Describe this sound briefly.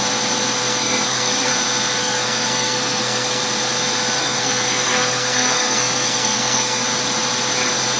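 CNC milling machine's spindle and end mill cutting an aluminium rifle lower receiver under flood coolant: a steady whine with coolant spray hissing.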